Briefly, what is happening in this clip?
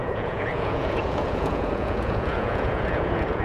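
Bell 212 helicopter with a two-bladed main rotor and a PT6T-3 Twin-Pac turboshaft, flying past with a steady rotor beat and turbine noise.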